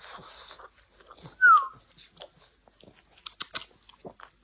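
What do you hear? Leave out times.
Pug licking and nibbling at its own paw: wet licking and smacking clicks come in short irregular bouts.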